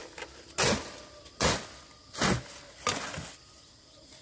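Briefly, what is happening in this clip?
Tall grass and plant stalks rustling and snapping as they are pushed through and picked by hand: a few sharp swishing cracks.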